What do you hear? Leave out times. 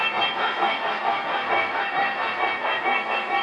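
V-shaped electric guitar played through an amplifier as experimental noise.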